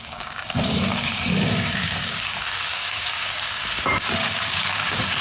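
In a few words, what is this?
frying food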